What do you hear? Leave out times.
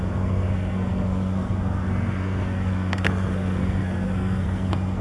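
John Deere tractor engine running steadily under load as it pulls a plough: an even low drone.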